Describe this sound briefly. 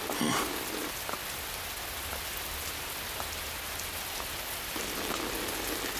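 Steady rain falling.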